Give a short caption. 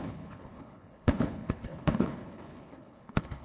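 Professional aerial fireworks shells, up to 4-inch, bursting one after another.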